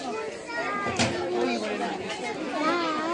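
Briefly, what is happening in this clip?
Children's chatter: several young voices talking over one another.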